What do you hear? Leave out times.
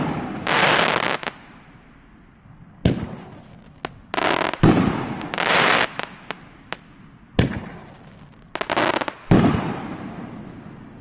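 Faith Over Fear consumer firework cake firing shot after shot.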